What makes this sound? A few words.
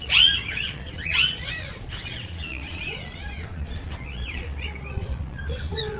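birds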